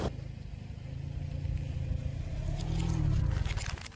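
Car tyre rolling slowly onto a row of small orange juice cartons: a low rumble that grows louder as the car creeps forward, then a few sharp pops near the end as the cartons burst under the tyre.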